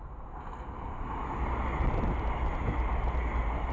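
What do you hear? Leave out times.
CrossCountry Voyager diesel multiple unit passing at speed.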